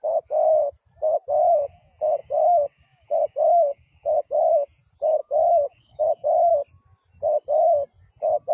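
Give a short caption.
Spotted dove cooing.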